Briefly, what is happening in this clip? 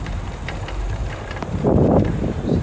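Low rumble of a moving gondola cabin on its cable.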